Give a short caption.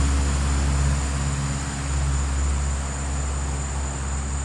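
Light single-engine taildragger's piston engine and propeller running at takeoff power, a low steady drone that fades as the plane moves away.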